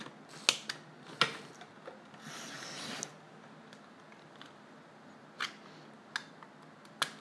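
Utility knife blade scoring thin vacuum-formed plastic: scattered sharp clicks and ticks, with one longer scraping drag of the blade about two seconds in.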